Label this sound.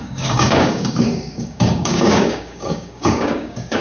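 metal cable handling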